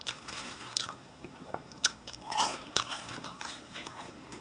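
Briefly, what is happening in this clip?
Chewing and crunching of crinkle-cut french fries: irregular crisp crunches.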